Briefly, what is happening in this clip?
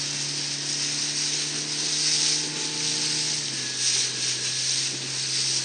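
Steady rushing hiss of wind on the microphone and water spray from boats moving fast.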